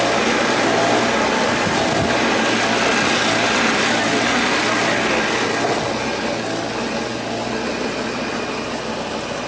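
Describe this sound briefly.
Motor-driven cassava grating machine running steadily as cassava is fed into its wooden hopper, a loud even grinding hum.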